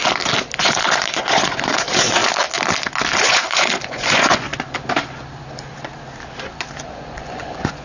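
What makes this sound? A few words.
foil wrapper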